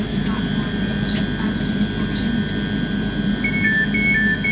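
ScotRail Class 385 electric multiple unit moving slowly along the platform, its traction equipment giving a steady low hum with several constant high whines and a few light clicks. Near the end a rapid two-tone beeping, alternating high and low about five times, sounds over it.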